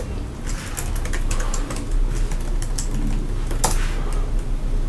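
Computer keyboard being typed on: scattered faint keystrokes, with a sharper key click about four seconds in.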